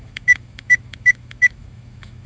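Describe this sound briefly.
ODRVM action camera's button-press beeps as its menu buttons are pressed: about a dozen short, high beeps at one pitch, spaced irregularly.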